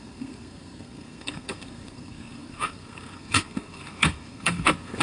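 Paintball fire: sharp cracks that begin a little over halfway through, a few single shots and then a rapid burst near the end.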